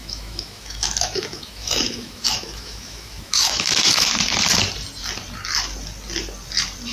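Close-up chewing of crunchy, spicy rolled corn chips (fake Takis), heard as scattered short crunches. About three and a half seconds in there is a louder second-long stretch of rustling from the plastic chip bag as a hand reaches into it.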